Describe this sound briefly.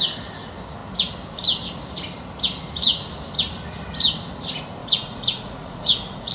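Small birds calling.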